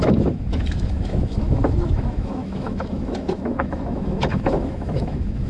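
Choppy sea splashing against the hull of a small rowboat and around the trailing oar blade, with wind buffeting the microphone. A few short knocks and splashes stand out from the steady rush.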